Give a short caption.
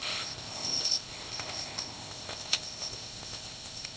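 Two kittens play-fighting on a bedspread.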